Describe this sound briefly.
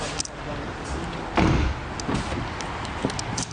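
A few knocks and clicks over low background noise.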